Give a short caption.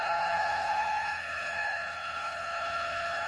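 220 V AC industrial electric motor siren wailing continuously at a steady high pitch.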